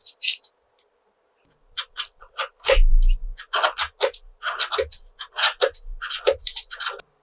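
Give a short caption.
A craft knife shaving the wood and lead of colored pencils to a point.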